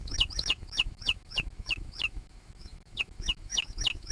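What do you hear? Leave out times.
Booted eagles calling at the nest.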